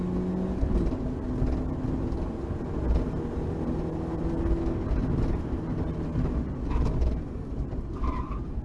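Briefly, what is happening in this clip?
Rally car engine heard from inside the cabin, pulling through the gears on tarmac.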